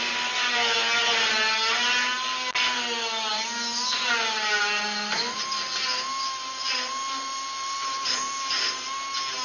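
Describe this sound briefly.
Pneumatic die grinder running at high speed while grinding rusty sheet metal.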